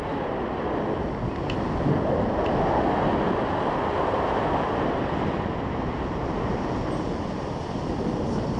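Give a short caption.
Wind rushing over an action camera's microphone in flight under a tandem paraglider, a steady low rumble.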